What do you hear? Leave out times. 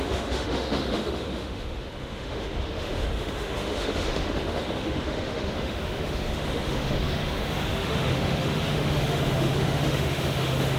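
Freight train rolling past, its steel wheels clattering over the rails in a continuous clickety-clack.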